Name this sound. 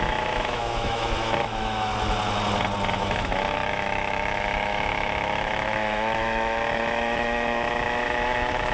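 scooter engine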